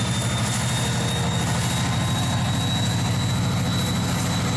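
EMD SD40-2 diesel-electric locomotive's 16-cylinder two-stroke diesel running steadily as the locomotive rolls slowly past under power. A thin high whine edges slowly upward over the low engine drone.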